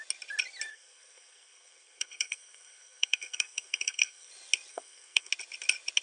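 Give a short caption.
Butter sizzling as it melts and foams in a hot pot, with fast irregular crackles and pops over a faint hiss.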